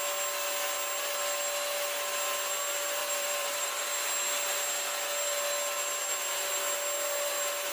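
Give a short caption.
Bissell CrossWave wet-dry multi-surface vacuum running while being pushed back and forth mopping a tile floor: a steady, even motor whine of constant pitch over a rushing suction hiss.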